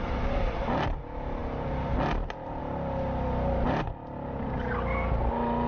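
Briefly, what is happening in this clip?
A racing car engine at high revs under hard acceleration.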